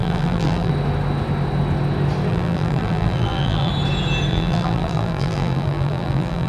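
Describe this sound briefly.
Steady low hum with a faint high whine inside the carriage of an Alstom Metropolis C830 metro train as it runs slowly alongside the platform.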